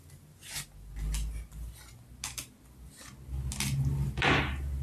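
Tarot cards handled and dealt onto a tabletop: a few soft, short card flicks, then one sharper slap as a card is laid down near the end.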